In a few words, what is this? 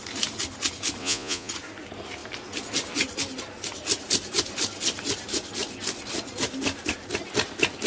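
fish scaling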